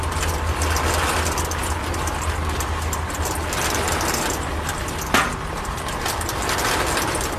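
Toy miniature concrete mixer's small electric motor running, turning a drum holding a wet cement mix, with a steady low hum under a rattling, grinding noise. A single sharp knock about five seconds in.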